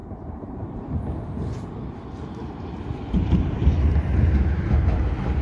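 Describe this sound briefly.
Road traffic on a highway bridge.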